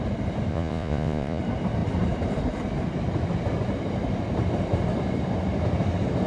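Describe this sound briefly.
Freight train rolling steadily past at close range, its wheels and wagons making a continuous rumble with some clatter over the rail joints.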